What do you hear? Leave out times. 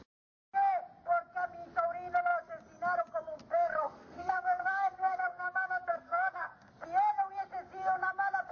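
A voice speaking continuously through a handheld megaphone, with a narrow, harsh horn tone.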